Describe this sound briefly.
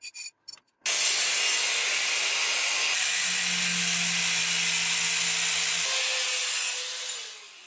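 A few short bursts of a bench grinder working a steel square tube.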